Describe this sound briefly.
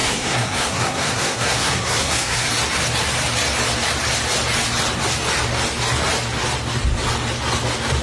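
Scrubbing a wet, soapy wooden floor by hand: quick, even back-and-forth rubbing strokes.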